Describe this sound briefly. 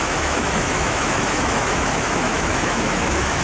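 Muddy flash-flood water from an overflowing river rushing steadily past, a dense even wash of noise that starts abruptly just after the opening.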